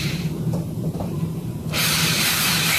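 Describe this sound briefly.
Cordless drill driving screws into the back panel of a reptile rack: a short run.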